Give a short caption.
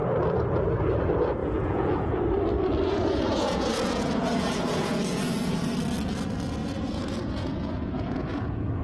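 Loud jet noise from an F-22 Raptor's twin F119 turbofans as the fighter manoeuvres overhead.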